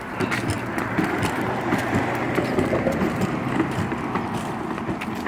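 Hard plastic wheels of a Step2 ride-on push car rolling over a concrete sidewalk: a steady rumble with a scatter of small rattles and clicks.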